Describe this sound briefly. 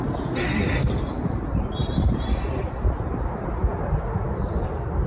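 Uneven low rumble of wind on the microphone.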